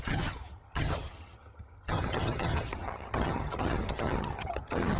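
Rifle gunfire in a firefight. A few heavy shots come in the first second, then a short lull, then dense rapid firing from about two seconds in.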